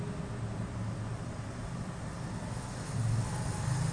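A steady low background rumble, like distant motor traffic or a running machine, growing a little louder about three seconds in.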